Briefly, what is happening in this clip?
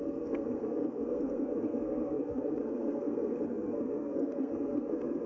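Water noise recorded underwater.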